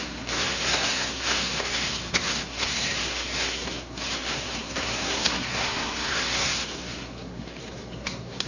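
Paper towel rustling and crumpling in the hands, with a few small crackles, stopping about seven seconds in.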